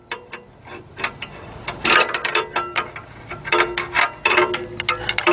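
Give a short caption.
Hand tools working a stubborn clamp bolt: a socket ratchet clicking and steel tools clinking against the metal clamp, in irregular spells with short pauses between them.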